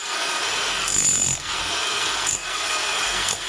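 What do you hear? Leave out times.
Electric hammer with a chisel bit rapidly hammering out old brickwork and mortar inside a chimney flue.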